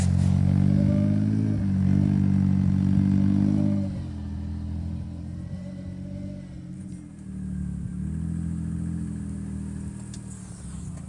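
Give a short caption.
Engine sound of a John Deere Gator 4x4 utility vehicle revving up and down repeatedly as it drives over rough grass.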